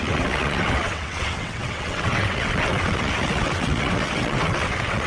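Steady outdoor rumble and hiss, with gusting low buffeting from wind on the microphone.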